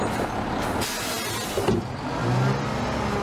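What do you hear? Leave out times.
McNeilus front-load garbage truck running, its diesel engine revving as the hydraulic arms lift a steel dumpster over the cab, with scattered clanks of the container.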